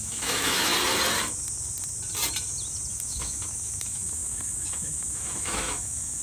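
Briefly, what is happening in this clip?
Metal camp cookware being handled.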